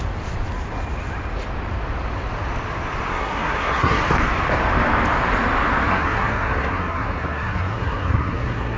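Street traffic noise, with a vehicle passing that swells and then fades from about two and a half to six and a half seconds in.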